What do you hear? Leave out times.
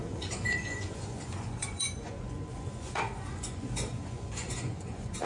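Dishes and metal serving utensils clinking at a buffet counter: about five separate clinks and knocks over a steady low hum.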